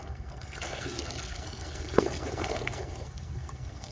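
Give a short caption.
Seawater lapping and trickling among shoreline rocks, in soft splashy washes several times over a steady low rumble.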